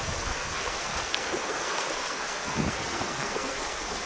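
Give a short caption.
Shallow stream running over rocks in a riffle, a steady rushing.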